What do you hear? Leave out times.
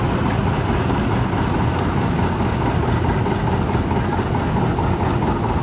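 Vintage farm tractor engines running slowly as the tractors drive past one after another, a steady low engine hum, with people's voices over it.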